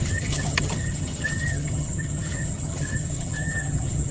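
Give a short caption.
Outdoor ambience.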